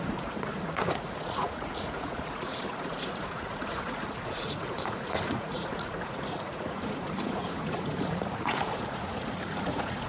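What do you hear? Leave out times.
A creek running steadily, with scattered sharp clicks or knocks at irregular intervals.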